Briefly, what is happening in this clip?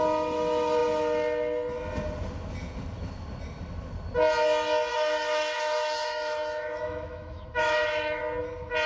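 A single diesel locomotive drawing near, its engine a low rumble and its wheel noise on the rails growing louder. Its multi-tone air horn blows the grade-crossing signal: two long blasts, a short one and a final long one.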